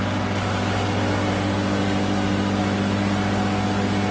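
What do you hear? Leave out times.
Ferris stand-on mower's gas engine running steadily at mowing speed with the deck blades cutting grass. It grows a little louder as it comes close.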